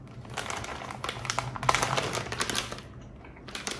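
Plastic candy wrapper crinkling as it is handled and opened, in bursts of rustling with a short pause about three seconds in.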